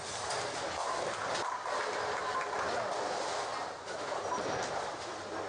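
Tenpin bowling balls rolling down the lanes with a steady rumble, mixed with pins clattering and knocking.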